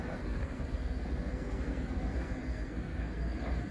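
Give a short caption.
Heavy diesel engines of mining excavators and dump trucks running steadily with a low drone and a faint steady hum, with a few sharp knocks scattered through.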